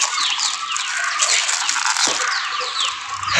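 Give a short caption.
Birds calling in the background.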